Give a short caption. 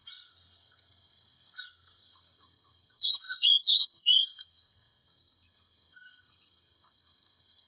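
Cinereous tit (gelatik batu) singing: three loud bursts of rapidly repeated two-note phrases.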